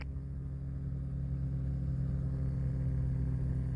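Rotax 582 two-stroke twin of a Spectrum Beaver RX 550 ultralight, turning its two-blade Warp Drive propeller and droning steadily in flight.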